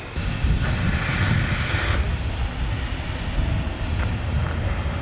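Steam hissing from a standing steam locomotive over a steady low rumble. The hiss is loudest during the first couple of seconds.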